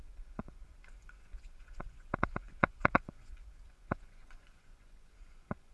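A run of sharp, irregular clicks and knocks, about a dozen, bunched together in the middle, over a faint low rumble.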